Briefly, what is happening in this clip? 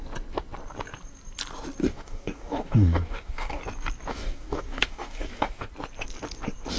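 Close-up eating sounds: fingers squelching and mixing rice with chicken gizzard curry gravy, and chewing with lip smacks, in many small clicks, with a couple of louder scooping rustles.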